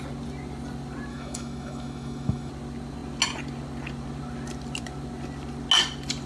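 A few scattered clinks and taps of tableware (spoon, fork and plates), the loudest about six seconds in, over a faint steady hum.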